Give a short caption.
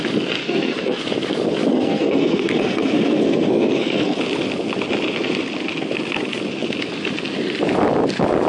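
Bicycle tyres rolling over a gravel trail, with wind buffeting the microphone.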